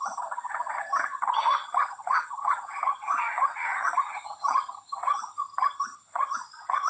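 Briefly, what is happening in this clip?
White-breasted waterhens (ruak-ruak) calling: a fast, unbroken run of harsh repeated notes.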